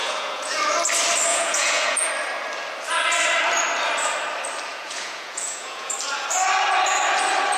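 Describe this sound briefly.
Futsal ball being kicked and bouncing on a wooden sports-hall floor during play, with players shouting to each other, all echoing in the large hall.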